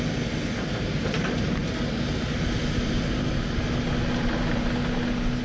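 Takeuchi TB1140 excavator's diesel engine and hydraulics running steadily as it works gravel, with a steady hum and a faint clink about one and a half seconds in.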